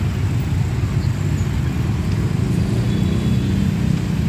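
Dense motorbike and scooter traffic: many small engines running together in a steady low rumble, with one engine's hum standing out about three seconds in.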